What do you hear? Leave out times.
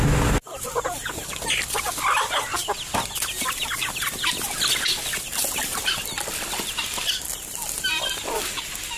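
Chickens clucking on and off, in short scattered calls with light clicks among them.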